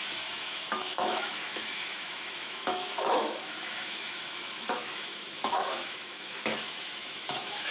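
Chicken pieces with ginger-garlic paste sizzling in hot oil in a pan, with a steady hiss. A spoon scrapes and knocks against the pan every second or so as the mixture is stirred and browned.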